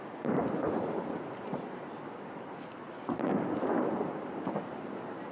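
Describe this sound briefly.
Aerial firework shells bursting.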